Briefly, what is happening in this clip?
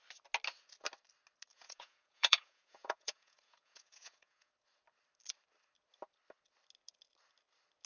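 Cardboard and plastic packaging being opened and handled.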